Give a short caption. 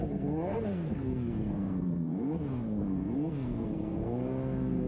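Two-stroke mountain snowmobile engine pulling through deep powder, revving up and down under the throttle.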